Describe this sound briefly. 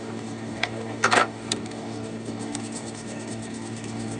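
Small socket ratchet clicking in quick, even strokes as the bolt of a fuel injector hold-down clamp is run down into the engine, with a few sharper metallic taps of the tool.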